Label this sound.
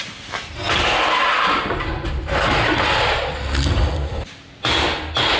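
hammer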